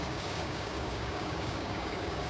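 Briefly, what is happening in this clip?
Steady road traffic noise.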